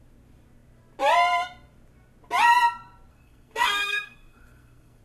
High tritone slides up
Sliding sounds on a high pitched tritone (scary interval). A scary sliding sound, or a curious/confusing sound.
Recorded on a violin using my Tascam Dr-05